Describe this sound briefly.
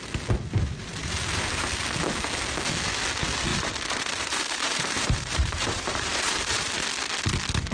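Fireworks going off: a rapid, irregular string of sharp bangs over a continuous dense crackling hiss.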